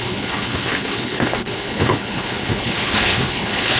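Sliced button mushrooms sautéing in a frying pan with a faint, steady sizzle and a few light clicks; near the end the sizzle grows louder as a spatula stirs them.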